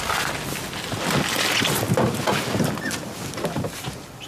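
Clothing rustling and a few soft knocks and clicks from someone moving about inside a car, over a faint low hum.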